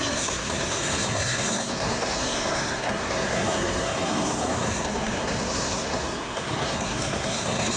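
Small scooter engine revving up and down while the scooter is ridden on one wheel in a stunt.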